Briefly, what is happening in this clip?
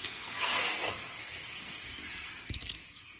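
Die-cast toy car wheels rolling along orange plastic Hot Wheels track, a loud rumbling scrape.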